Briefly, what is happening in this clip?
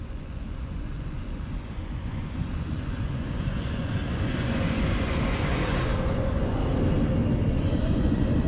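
2TE25KM twin-section diesel locomotive approaching and passing close by.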